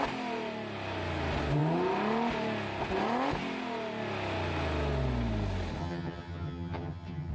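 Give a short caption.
Audi A6 2.7 biturbo's twin-turbo V6 through a straight-through exhaust, heard at the tailpipes. It idles.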